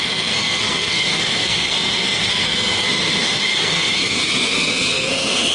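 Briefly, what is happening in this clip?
F-15E Strike Eagle twin jet engines running on the ramp: a steady turbine whine over a rushing noise.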